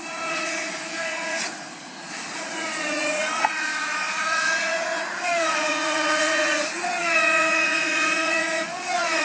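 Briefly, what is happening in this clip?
Compact router running at high speed, a steady whine whose pitch dips and recovers again and again as the bit bites into the wood, cutting a decorative profile into a panel along a jig's guide rails.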